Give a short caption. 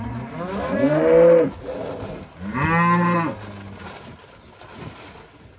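Beef cows mooing at close range.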